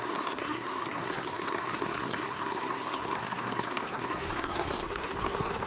Soundscapes > Nature
Snow melt trickle. Bragg Creek Alberta. April 4, 2025. 1155 MDT
Recorded April 4, 2025 1155 MDT at Beaver Flats Ponds west of Bragg Creek Alberta. Small snow melt trickle entering beaver pond. 15° C, sunny, low winds. Recorded with Rode NTG5 supercardoid shotgun microphone in Movo blimp on pole, deadcat wind protection. Mono. Low cut 100 Hz, normalization, content cuts, and fades in/out in Izotope RX10. Thank you!